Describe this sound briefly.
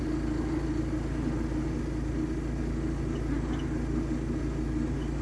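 Engine of the vehicle carrying the recorder running steadily at cruising speed, with road and wind noise.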